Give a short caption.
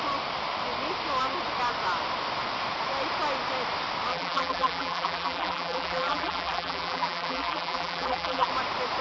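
Waterfall water crashing steadily over rock, a loud, unbroken rush close to the microphone.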